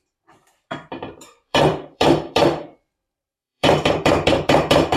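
A spoon and the chopper blade knocking hard against a bowl as minced meat is knocked off them. There are three knocks about two seconds in, then a quick run of about eight knocks near the end.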